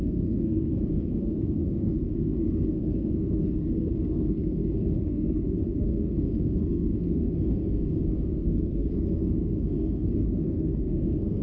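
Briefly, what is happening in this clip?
Boeing 737-800 cabin noise during the takeoff roll and lift-off: the engines at takeoff thrust together with the runway rumble, heard as a loud, steady low rumble.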